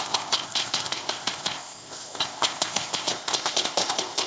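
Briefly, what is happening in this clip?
Paintball markers firing in rapid strings of sharp pops.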